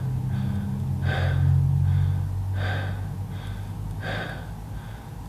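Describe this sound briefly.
A man demonstrating connected breathwork.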